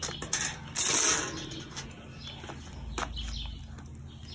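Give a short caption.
Metal parts of a charcoal kettle grill knocking as they are handled.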